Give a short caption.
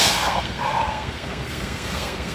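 A weightlifter's forceful breathing and strained grunts under a heavy barbell curl.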